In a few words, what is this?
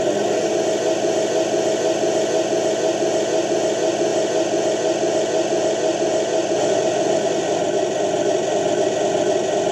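RC tank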